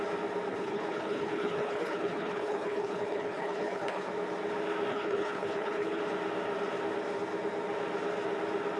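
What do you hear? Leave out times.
1952 Monarch Series 60 engine lathe running under power: a steady hum from the headstock drive with the chuck spinning. A tool is hand-fed into the work, taking roughing cuts on a taper, which adds a light scraping hiss in stretches and a few faint ticks.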